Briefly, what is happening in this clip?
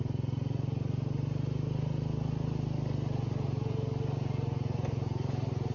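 The buggy's swapped-in 440cc engine running under load as it drives along a dirt track, a steady low drone.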